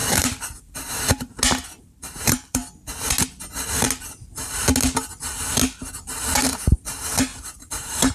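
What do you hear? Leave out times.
A metal slotted spatula cutting down through packed kinetic sand over and over, each cut a short crunch.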